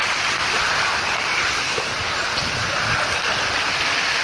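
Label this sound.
ambient noise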